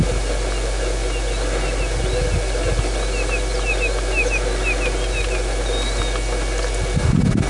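A quick run of short, high, falling chirps from a small bird, about five a second, over a steady low hum. A dull low thump comes at the start, and a louder burst of low knocking rumble comes near the end.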